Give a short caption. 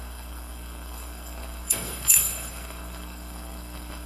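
Sharp metallic clinks of the chalice and other altar vessels being handled and set down on the altar while they are cleaned and put away after communion.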